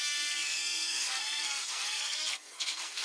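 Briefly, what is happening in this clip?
DeWalt electric polisher with an airway cut buff running against an aluminium truck wheel.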